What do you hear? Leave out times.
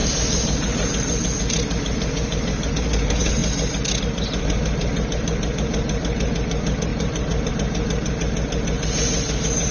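A dump truck's engine runs steadily while its body is tipped to unload grain.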